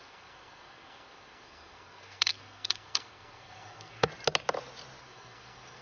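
Sharp clicks of a small tool prying tiny staples out of a plexiglass panel. Three separate clicks come about two and a half seconds in, then a quick cluster of four a second or so later.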